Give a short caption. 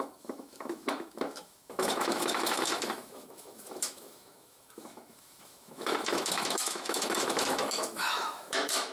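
Steel rear axle of a Daelim VS 125 motorcycle being slid out through the swingarm and wheel hub: irregular metallic scraping and clinking.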